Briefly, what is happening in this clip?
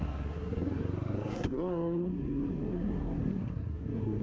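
Honda CBR500R's parallel-twin engine pulling away and accelerating through the gears, its pitch climbing in each gear and dropping at each upshift.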